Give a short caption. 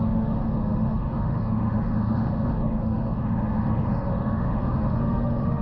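Motorcycle engine running at a steady cruising speed, with wind rushing over the bike-mounted microphone as a dense low rumble.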